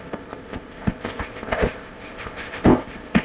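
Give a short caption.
Cardboard shipping box being opened by hand.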